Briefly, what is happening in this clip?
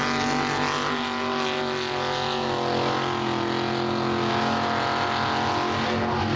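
Mega truck engines revving.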